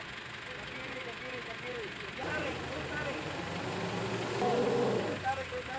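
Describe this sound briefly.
A 4x4 vehicle's engine running, with people talking and calling out nearby.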